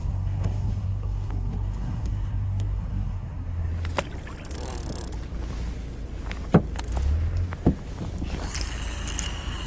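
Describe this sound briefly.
A boat motor runs with a steady low hum.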